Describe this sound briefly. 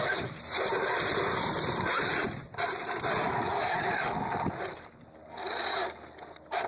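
RC rock crawler's electric motor and gearbox whirring in throttle bursts, with the tyres scrabbling over rock and dry leaves.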